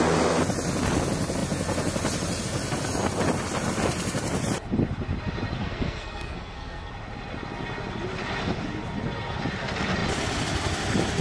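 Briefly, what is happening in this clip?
Boeing MH-47G Chinook tandem-rotor helicopter running on the ground and in flight, its rotor and engine noise changing abruptly from shot to shot; in one shot a faint high whine falls slowly in pitch.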